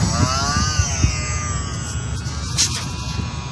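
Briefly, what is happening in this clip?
Electric motor and propeller of an E-flite J-3 Cub radio-controlled model plane whining, its pitch rising and falling as the throttle changes, with wind noise on the microphone.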